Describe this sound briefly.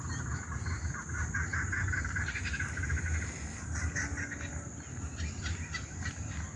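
Birds chirping and calling over a steady low rumble of wind on the microphone.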